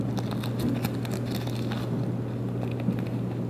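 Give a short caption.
Matte white plastic card sleeves and their clear plastic wrapper being handled, giving scattered small crinkles and clicks.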